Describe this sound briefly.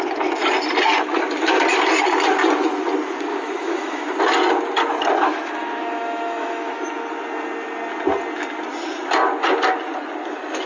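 Caterpillar hydraulic excavator running while its steel bucket digs into stony soil: scraping, crunching and knocking of bucket teeth against rock and earth over the steady engine.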